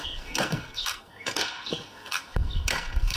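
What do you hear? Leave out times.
Hand staple gun firing staples through carpet into the wooden cat-tree frame.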